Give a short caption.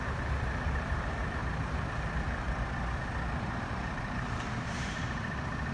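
Mitsubishi Fuso 4x4 truck's diesel engine idling steadily.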